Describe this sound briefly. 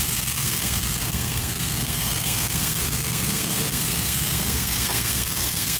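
Marinated chicken pieces and potato slices sizzling steadily on the grates of a four-burner gas grill on its lowest flame. Metal tongs handle the pieces now and then as the chicken is turned.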